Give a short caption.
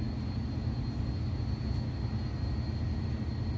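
Steady low room rumble with a faint, thin high-pitched whine, no clear source.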